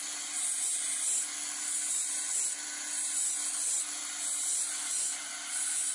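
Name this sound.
grinding wheel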